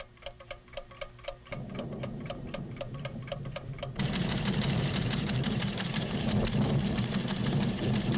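Steady clockwork ticking of a seismograph recorder, about four to five ticks a second, joined by a low rumble about one and a half seconds in. A little past three and a half seconds in, the ticking gives way to a louder, dense rumbling of the volcano's tremors.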